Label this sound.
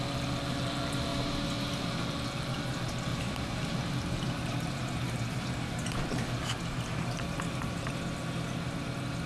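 aquarium pump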